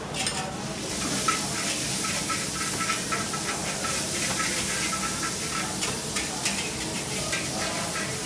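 Food frying in hot oil with a loud, steady sizzling hiss that swells up about half a second in, with scattered clinks of metal cooking utensils.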